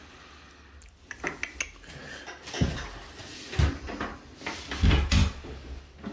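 Footsteps in boots on old hardwood floorboards: a few dull thumps about a second apart, the heaviest about four and a half seconds in, with small knocks and clicks between.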